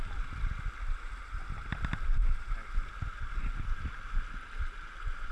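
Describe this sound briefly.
Small rocky woodland stream running and splashing over stones, a steady rush of water.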